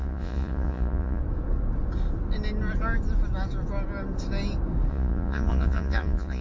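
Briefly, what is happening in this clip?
Steady low rumble of road and engine noise heard inside a moving car's cabin.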